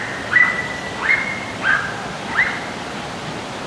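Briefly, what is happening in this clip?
Drever hound baying.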